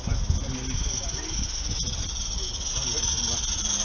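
Small live steam locomotive (16mm scale, 32 mm gauge) hissing steam as it runs toward the listener, the hiss growing steadily louder as it nears.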